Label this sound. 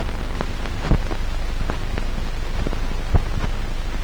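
recording noise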